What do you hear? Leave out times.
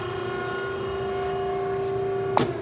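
GMS guillotine shear's motor running with a steady hum.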